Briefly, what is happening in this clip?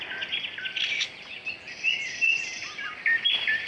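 Nightingale singing: phrases of rapid repeated notes and varied whistles, broken by short pauses, with other songbirds singing and calling around it.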